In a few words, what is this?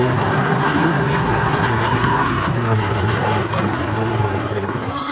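motorcycle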